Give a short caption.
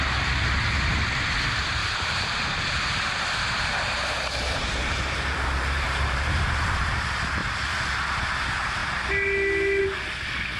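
UAZ Bukhanka van driving through deep mud and puddles on a dirt road: steady engine rumble under the noise of tyres churning and splashing through mud and water.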